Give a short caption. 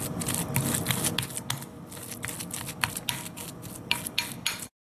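Small metal spoon mashing and stirring soft butter with chopped parsley and garlic in a glass bowl: quick, irregular clicks and scrapes of the spoon against the glass.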